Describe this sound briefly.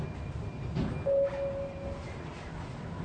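Low rumble and knocking of people walking along a jet bridge's floor.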